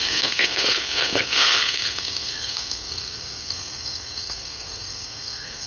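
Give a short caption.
Hands handling a plastic trail camera strapped to a tree.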